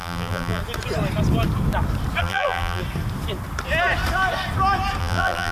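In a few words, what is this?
voices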